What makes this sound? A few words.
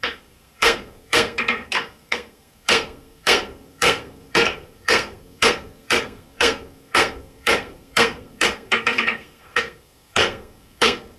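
hammer on anvil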